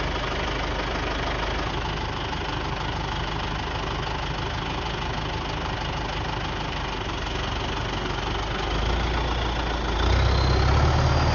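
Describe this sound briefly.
John Deere 5093E tractor's diesel engine idling.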